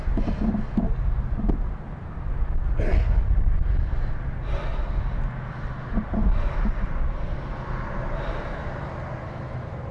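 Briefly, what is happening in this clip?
A man's hard, strained breathing with a few short grunts and gasps as he forces a steel wrench to bend in his hands, over a loud, steady low rumble.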